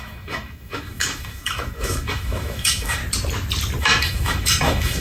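Two people eating chicken fried rice: wet chewing and mouth sounds, with several sharp clicks of metal spoons and chopsticks against bowls and the tray.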